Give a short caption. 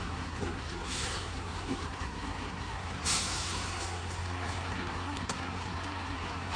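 FAW Liute dump truck's engine running low and steady as the truck creeps along.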